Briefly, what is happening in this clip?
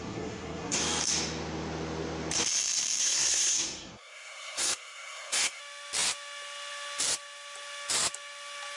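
MIG welder arc on mild steel.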